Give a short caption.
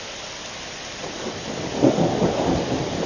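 Thunder over a steady hiss.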